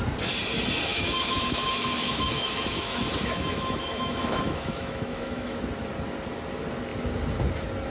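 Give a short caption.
Sydney suburban electric train at the platform.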